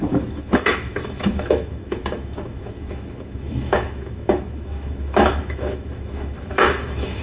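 Hard plastic parts of a Philips FC9924 vacuum's clear dust container being handled and fitted back on: scattered clicks and knocks at irregular intervals, the loudest near the end.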